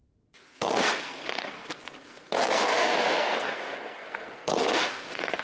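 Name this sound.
fireworks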